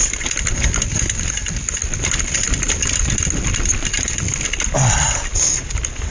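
Mountain bike riding fast over a rocky trail: a steady rumble of tyres and wind on the camera mic, with constant rattling clicks from the bike jolting over stones. A short grunt from the rider comes about four and a half seconds in.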